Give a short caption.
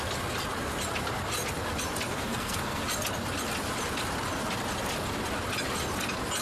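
Wee Georgie Wood, a 1924 narrow-gauge steam locomotive, running along the track, heard from on board close behind its cab: a steady rumble and clatter with light repeated clicks.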